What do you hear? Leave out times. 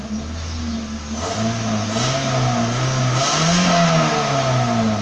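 Toyota Corolla GLI's 1.3-litre four-cylinder petrol engine idling steadily at about 1000 rpm, heard from inside the stationary car.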